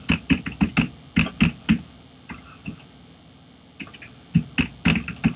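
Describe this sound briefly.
Computer keyboard typing.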